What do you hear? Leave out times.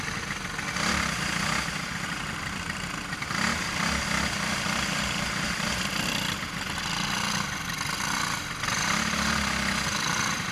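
Briggs & Stratton Animal single-cylinder four-stroke kart engine running hard under race load, heard onboard the kart, dipping briefly a few times as the throttle eases for corners.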